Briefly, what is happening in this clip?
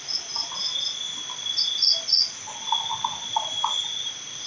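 Insects chirping: a steady high trill runs throughout.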